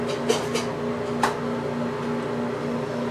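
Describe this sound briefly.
Steady hum of kitchen machinery, with a few short knocks and clinks as raw whole chickens are handled into a stainless steel bowl.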